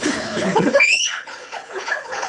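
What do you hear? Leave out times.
Toddler girls laughing hard, with adults laughing along, several overlapping laughs.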